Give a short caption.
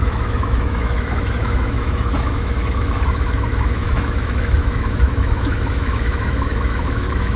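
Water trickling and splashing steadily into an aquarium, with bubbles streaming through the water and a low steady rumble underneath.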